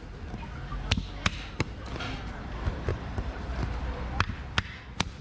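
Rolling pin knocking on the dough board at a guokui flatbread stall: sharp knocks, a few about half a second in and then a run of four spaced about half a second apart near the end, over market crowd chatter.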